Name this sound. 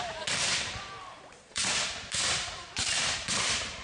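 musket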